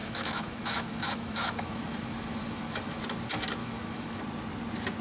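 Irregular metallic clicks and clinks from a small ratchet and socket backing off the 10 mm nuts that hold a Jeep Renegade's third brake light, followed by a few sharper knocks as the plastic lamp assembly is handled. A steady background hum runs underneath.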